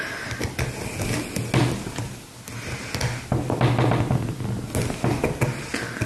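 Small clicks and taps with soft handling rustle as the metal prongs of a magnetic bag snap are bent over its metal washer.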